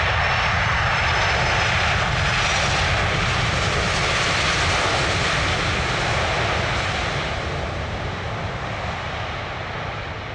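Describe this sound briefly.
Twin-engine Boeing 767-300ER jet airliner passing by as it arrives to land.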